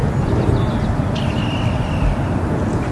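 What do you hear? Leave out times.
Steady low rumble of wind buffeting the microphone outdoors.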